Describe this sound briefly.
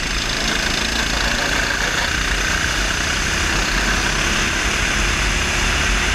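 390cc single-cylinder kart engine running hard at racing speed, heard from the driver's seat, with wind rumbling on the microphone.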